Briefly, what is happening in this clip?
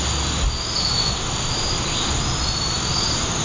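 Steady low rumble of road traffic under a chorus of insects.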